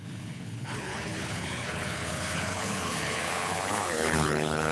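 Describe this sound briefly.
Tuned four-stroke drag-race motorcycles revving hard and accelerating flat out in several short clips. The engine note climbs and falls again and again, and the sound breaks off abruptly between clips.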